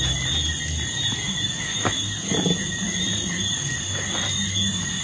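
Steady high chirring of insects, with a couple of faint clicks, one about two seconds in.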